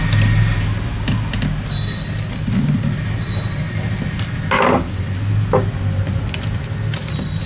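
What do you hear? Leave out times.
Light clicks and knocks of a screwdriver and small metal and plastic laptop parts being handled as the CPU cooling fan and copper heatsink assembly is unscrewed and lifted out, over a steady low hum.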